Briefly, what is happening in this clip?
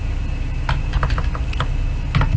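Computer keyboard typing: irregular clusters of keystroke clicks.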